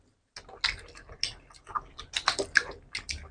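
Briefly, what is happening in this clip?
Two people eating fish curry and rice by hand: close, wet chewing and lip-smacking in irregular clicks, with the squish of fingers mixing curry into rice.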